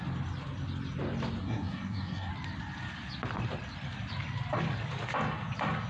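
Dry twigs and palm fronds crackling and snapping underfoot: two quick sharp snaps about halfway, then three louder crunches near the end, over a steady low rumble.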